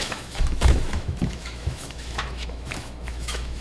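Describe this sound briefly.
Paper sheets and manila folders handled close to a table microphone: pages rustling and flipping, with irregular thunks and knocks as folders and pens are set down on the table, over a steady low hum.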